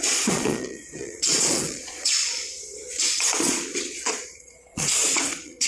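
Thin thermoformed plastic test tube trays being handled and stacked: irregular crackling clatters, about eight in six seconds, each starting sharply and fading quickly.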